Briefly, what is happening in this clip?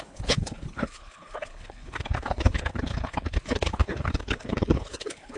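Irregular knocks and clicks over a shifting, rumbling noise: sped-up time-lapse sound of wooden boards and tools being handled during woodworking.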